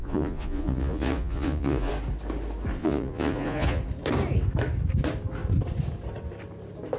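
Cardboard shipping box being opened by hand: the packing tape is scraped and torn open with a plastic comb and the flaps pulled apart, a run of irregular sharp scratches and crackles, the loudest about four seconds in.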